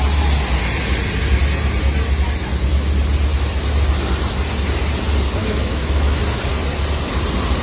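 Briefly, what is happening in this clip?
Diesel coach engines idling close by.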